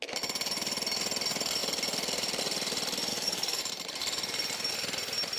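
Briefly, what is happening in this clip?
TR Industrial 120-volt corded electric jackhammer with a ground rod driver bit hammering a rebar pin into the ground.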